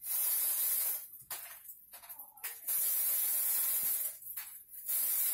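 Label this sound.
rustling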